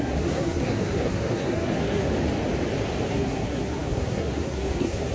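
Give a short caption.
Ocean surf breaking and washing up a sandy beach in a steady roar, with wind rumbling on the microphone.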